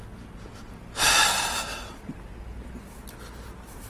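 A man's loud breath close to the microphone, a single hissy exhale or sniff lasting under a second, about a second in, over a steady low rumble.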